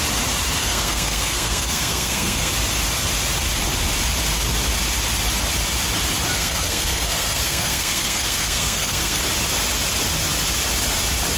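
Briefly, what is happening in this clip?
Steady rushing noise of a waterfall cascading down a rock face close by.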